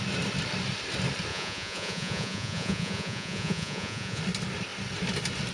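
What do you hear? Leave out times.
John Deere 2850 tractor's diesel engine running steadily under load as it pulls a John Deere 342A small square baler past while baling.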